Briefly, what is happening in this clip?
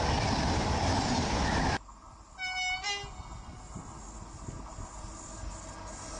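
Trains passing at speed and sounding their air horns as greetings from the drivers.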